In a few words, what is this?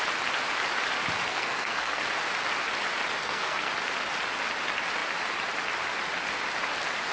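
audience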